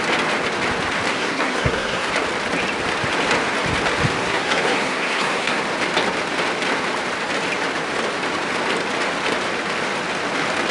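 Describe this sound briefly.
Heavy rain falling steadily on a roof, a dense even hiss with scattered louder drops.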